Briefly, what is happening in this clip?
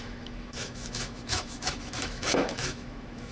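Cleaver chopping through a pineapple on a wooden cutting board.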